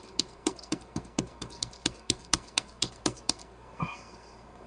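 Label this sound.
tapping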